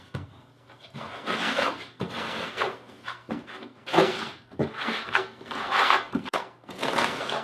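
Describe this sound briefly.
Trowel spreading thin-set mortar over a wooden subfloor.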